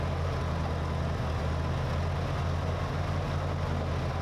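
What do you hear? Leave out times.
Farm tractor's engine running steadily while its front loader lifts a load on a strap.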